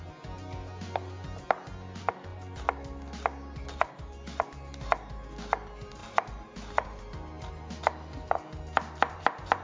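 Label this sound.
knife chopping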